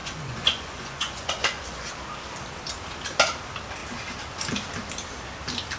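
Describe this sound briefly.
Plates, bowls and a spoon clinking and tapping while people eat: scattered light clicks.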